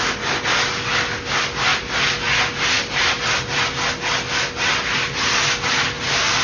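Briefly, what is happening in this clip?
Scrubbing a wall by hand.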